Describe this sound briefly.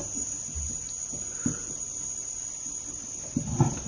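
Hands twisting and bending a stranded wire at a small aviation-plug connector in a helping-hands clamp, giving a few faint, short clicks and knocks. Under them runs a steady high-pitched hiss.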